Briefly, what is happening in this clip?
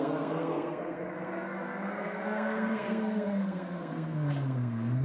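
Citroën DS3 rally car engine at racing speed, revs climbing.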